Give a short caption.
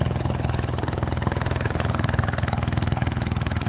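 Vikyno RV125-2 single-cylinder diesel engine of a two-wheel hand tractor running steadily under load, pulling its cage wheels through a flooded paddy field.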